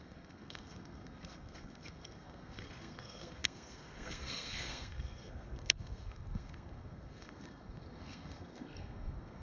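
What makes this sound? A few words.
fishing reel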